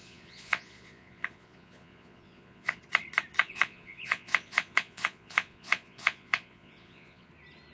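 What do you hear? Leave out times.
Steel cleaver slicing a red onion on a wooden cutting board.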